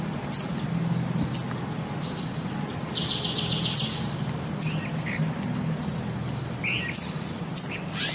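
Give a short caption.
Bird chirps on a looped track.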